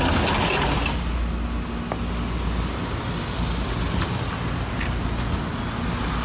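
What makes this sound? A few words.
traffic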